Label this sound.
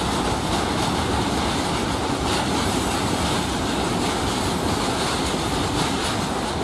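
freight train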